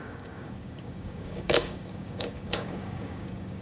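Small kitchen knife cutting lengthwise through a chunk of raw carrot on a wooden cutting board: a sharp crack a little under two seconds in, followed by two fainter clicks.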